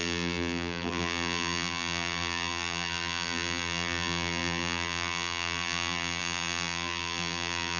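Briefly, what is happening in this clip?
Freight train of tank cars and covered hoppers rolling past, with a steady rumble from the cars and steel wheels squealing on the curve in several thin, high tones.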